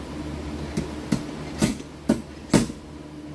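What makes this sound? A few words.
workshop sounds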